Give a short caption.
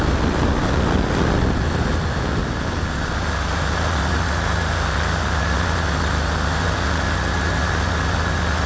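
Quadcopter's four RC Timer 5010 360 KV brushless motors spinning 17x5 carbon-fibre propellers in steady flight, a constant low hum with rushing air, picked up close by the camera on board.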